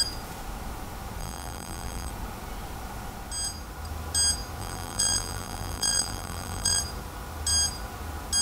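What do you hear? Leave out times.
SOEKS 112 radiation dosimeter beeping.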